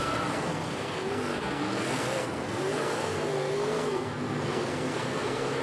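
Dirt modified race car engines running hard around a dirt oval, their pitch rising and falling as the cars work through the turns.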